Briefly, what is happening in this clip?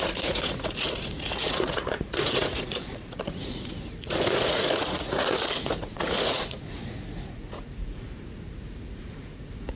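Rummaging through parts packaging: plastic crinkling and rustling with small clicks and knocks.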